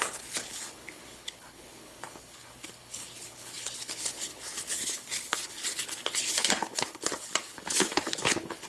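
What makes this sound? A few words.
paper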